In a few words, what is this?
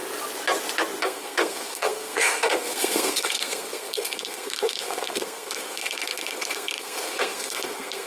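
computer typing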